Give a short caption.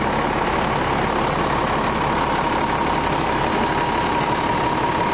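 Heavy truck's diesel engine idling steadily, with a steady whine over it.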